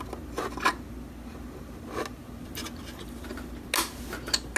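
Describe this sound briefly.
Light, irregular clicks and scrapes of pliers and a soldering-iron tip working a metal terminal tab and wire leads inside an amplifier chassis.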